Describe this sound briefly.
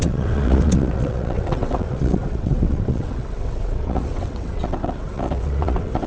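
A four-wheel drive's engine running at low revs as it crawls up a rough, rocky track, with scattered knocks and rattles from the vehicle.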